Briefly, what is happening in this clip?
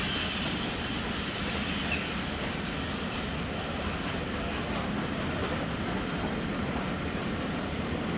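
Coaches of a steam-hauled train rolling past close by: a loud, steady rumble of wheels on the rails.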